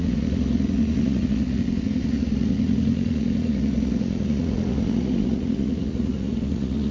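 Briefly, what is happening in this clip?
Car and motorcycle engines in street traffic, running with a low steady engine note.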